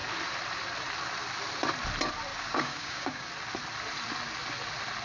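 Onion, tomato and chili sizzling in hot oil in a metal wok while a metal spatula stirs them, with about five sharp clanks of the spatula against the wok around the middle.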